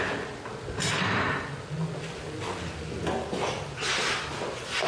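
Workshop handling noises as a block plane and the sled are picked up and set down: a knock about a second in, some scuffing, and a sharper, louder knock near the end.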